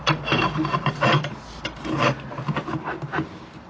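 Hands working thin LED wires through a tight hole in a black fender eliminator bracket: irregular rubbing and scraping, with a few light knocks of the bracket against a wooden workbench.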